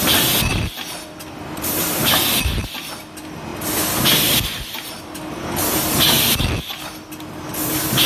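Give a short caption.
Enlarged B600 paper bowl forming machine running steadily while making 220 mm paper buckets.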